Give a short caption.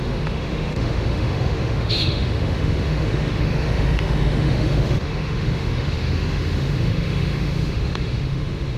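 Steady street traffic noise, mostly a low rumble.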